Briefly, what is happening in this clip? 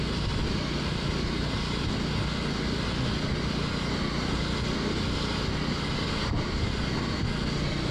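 Pressure washer running steadily as it cleans wooden deck boards: a continuous engine drone mixed with the hiss of the spray.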